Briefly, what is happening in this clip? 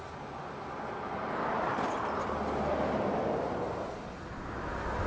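Street traffic: cars driving past.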